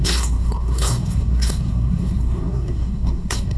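Crisp papad (papadum) bitten and crunched close to the microphone, with chewing between the bites. There are about five sharp crunches, the loudest about half a second in and two close together near the end.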